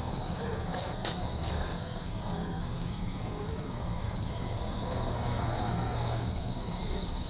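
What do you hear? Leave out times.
Steady, high-pitched chirring of insects, with a low rumble underneath and a few brief knocks.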